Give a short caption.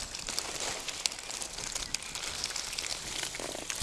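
A fishing keep net being drawn out of a river, with water pouring and sloshing out of the mesh.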